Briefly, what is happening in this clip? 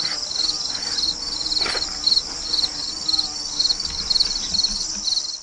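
A chorus of crickets and other insects.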